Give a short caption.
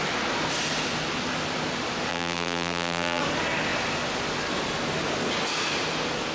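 Indoor roller hockey rink ambience: a loud, steady rushing noise with a low hum underneath, faint distant voices, and a few scattered faint knocks.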